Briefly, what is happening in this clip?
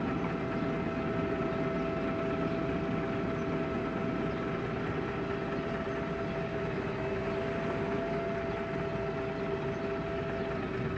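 MAN Lion's Classic city bus idling, its diesel running steadily with a constant whine from the Voith automatic gearbox at idle.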